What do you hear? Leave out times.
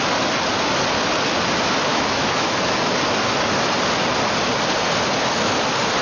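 A mountain stream's falls cascading over boulders: a loud, steady rush of water that never lets up.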